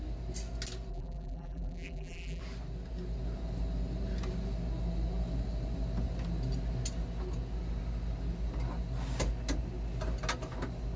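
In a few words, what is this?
brazing torch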